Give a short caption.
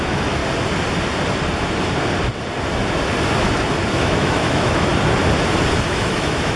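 Surf breaking and washing over the rocks below a sea cliff, a steady rush of water with wind on the microphone.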